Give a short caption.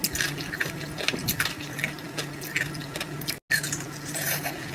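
Close-up crunching and chewing of yogurt-dipped amber sugar (kohakutou) candy, its crisp sugar crust crackling irregularly between the teeth.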